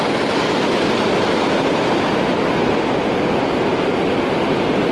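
Ocean surf breaking on the beach: a steady, even wash of waves.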